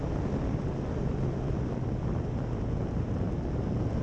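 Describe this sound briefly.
Kawasaki Z900's inline-four engine through an Akrapovic aftermarket exhaust, running at a steady pitch at road speed, with heavy wind noise on the microphone.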